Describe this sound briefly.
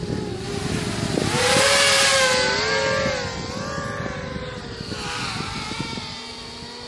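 Small FPV quadcopter's motors and propellers whining in flight, the pitch rising and falling constantly with the throttle.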